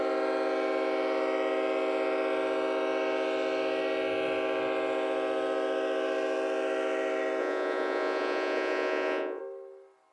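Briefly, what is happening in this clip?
Nathan P5A five-chime locomotive air horn, an old cast one, blowing one long continuous chord of steady tones, fed from a 20-gallon air tank at 120 PSI that drains with no compressor running.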